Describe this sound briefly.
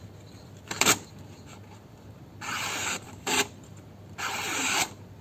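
A grafting knife slicing through a thin paper receipt in about fifteen separate strokes, some long drawn cuts and some short snips, each a scratchy rasp of paper parting. This is a sharpness test of the blade just after it was stropped on leather with GOI polishing paste.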